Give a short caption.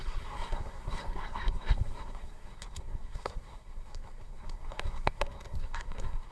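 Mountain bike clattering over a brick-paved path, with many short knocks and rattles over a steady low wind rumble on the microphone.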